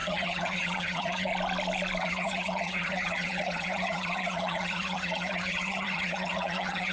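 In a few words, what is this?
water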